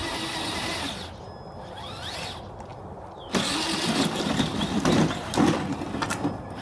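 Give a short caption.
The two stock brushed electric drive motors of a radio-controlled Peg Perego Power Wheels Jeep, wired in parallel on a Traxxas Summit speed controller, whine through their gearboxes as it drives.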